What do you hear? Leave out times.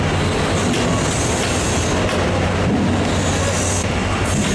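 A steady low mechanical hum under a broad noisy din.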